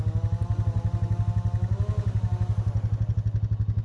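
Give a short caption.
Small engines running: one idles with a steady low pulse throughout.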